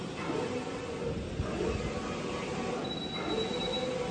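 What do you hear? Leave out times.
Dilli Neo Earth UV roll-to-roll printer running while it prints.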